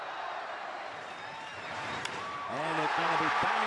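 Ballpark crowd noise, with one sharp crack of a bat hitting a pitched baseball a little past halfway, after which the crowd swells.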